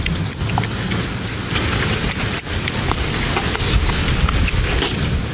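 Scattered sharp clicks and crackles of people chewing and tearing grilled chicken apart by hand, over a steady low rumble.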